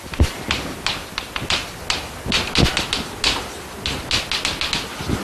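Chalk on a blackboard: a run of irregular short taps and clicks as words are written, the strongest at the very start and about halfway through.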